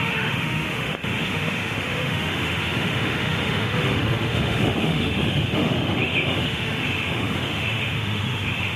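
Motorcycle engines running in a moving convoy, with wind rushing over the microphone. A few short high chirps come in the second half.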